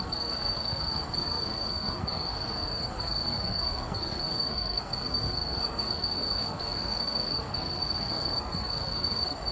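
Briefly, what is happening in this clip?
A cricket singing at night.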